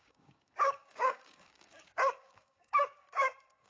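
Small terrier barking five times in short, sharp, high yaps: a quick pair, a single bark, then another quick pair.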